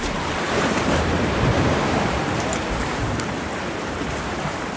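Calm sea water lapping and washing against shoreline rocks, a steady wash of noise.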